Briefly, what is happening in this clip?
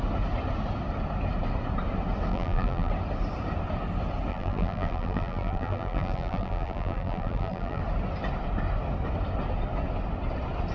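A train of open-top coal cars rolling steadily past, its wheels giving a continuous, even rumble on the rails.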